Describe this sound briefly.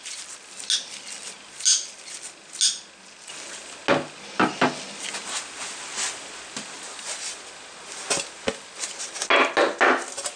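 Restored TANG 300 tin snips.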